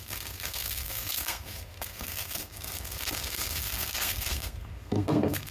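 A plastic mailer package being slit and torn open with a knife, its plastic crinkling and rustling in irregular bursts, with one louder bump a little before the end.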